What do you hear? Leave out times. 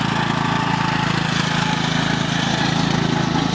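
Riding lawn mower's engine running steadily under load as it drives across soft dirt, its pitch rising and dipping slightly with the throttle.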